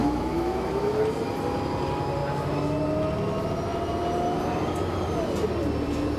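Drivetrain of a 2011 New Flyer D40LFR bus (Cummins ISL9 diesel, Allison B400R automatic) heard from inside, under way. Its whine rises steadily as the bus picks up speed, drops sharply about five seconds in, and starts rising again, over a low engine and road rumble.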